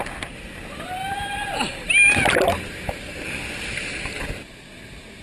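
People yelling and whooping over splashing water, the calls rising and falling in pitch; the loudest yells and splashing come about two seconds in.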